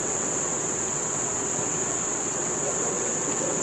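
A steady, high-pitched insect chorus that does not change, with faint distant voices near the end.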